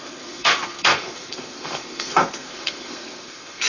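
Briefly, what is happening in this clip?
Scattered knocks and light metallic clatter as a hot-wire foam cutter's aluminium bow and foam blocks are handled.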